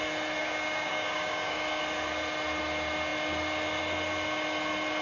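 Electric heat gun running steadily, its fan giving a constant hum with a fixed whine and rushing air, used to soften PVC pipe for bending. A single soft knock near the start.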